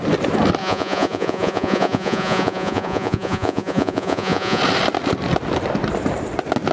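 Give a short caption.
Fireworks display.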